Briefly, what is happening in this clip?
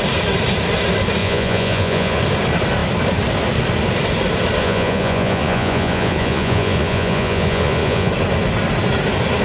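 Empty open-top rock hopper cars rolling past: a steady rumble and clatter of steel wheels on the rails.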